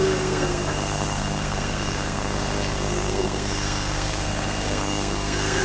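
Steady electrical mains hum and buzz, with no speech.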